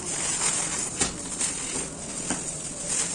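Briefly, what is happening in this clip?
Thin plastic gloves and a plastic bag crinkling and rustling as they are handled, with scattered small clicks and taps.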